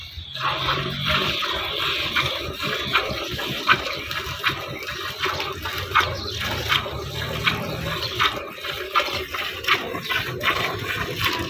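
Cow being milked by hand into a steel bucket: rhythmic squirts of milk hissing into the metal pail, about two or three strokes a second.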